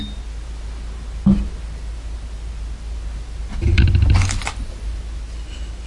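Small handling sounds at a sculptor's workbench: a single sharp tap a little under one and a half seconds in, then a short cluster of clicks and rustling about three and a half seconds in, over a low steady hum.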